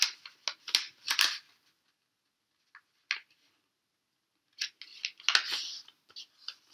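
Sheet of origami paper crackling and rustling as it is folded and the crease pressed flat against the table: a quick run of crisp crinkles, a couple of faint ticks, then a second cluster of crinkles with a longer rustle about four and a half to six and a half seconds in.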